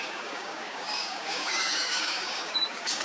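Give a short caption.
Great slaty woodpeckers calling in bursts of cackling chatter.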